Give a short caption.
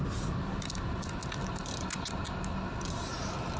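Car driving on an unpaved road, heard from inside the cabin: a steady low rumble from the engine and tyres, with many light scattered clicks and rattles.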